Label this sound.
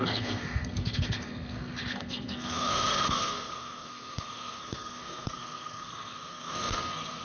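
gas torch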